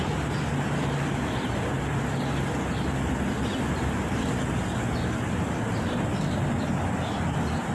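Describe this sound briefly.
Steady breeze through palm fronds over a low, continuous rumble.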